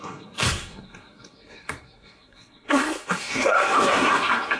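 A single sharp smack about half a second in, then a faint click and a short lull, followed by a couple of seconds of men's voices calling out.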